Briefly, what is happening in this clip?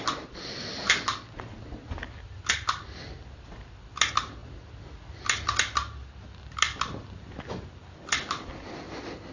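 Unloaded handgun being dry-fired and handled.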